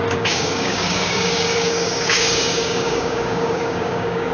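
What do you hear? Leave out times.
Moving M7 railcar's running noise with a steady hum.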